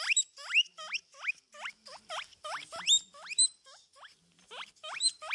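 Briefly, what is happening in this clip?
Guinea pig wheeking.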